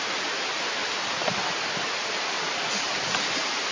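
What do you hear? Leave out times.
A steady, even hiss of outdoor background noise.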